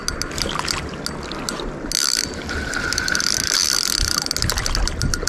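Okuma Fuel Spin 1000 spinning reel clicking in irregular runs of ratchet-like clicks while a large hooked salmon is played on light line. The clicks come faster near the end, and there is a brief rush of noise about two seconds in.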